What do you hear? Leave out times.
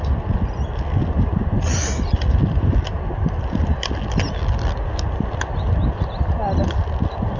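Quad roller skate wheels rolling and scuffing on a hard outdoor court, a steady low rumble scattered with small clicks and knocks from the skates.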